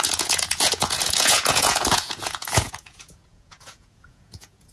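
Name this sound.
booster pack wrapper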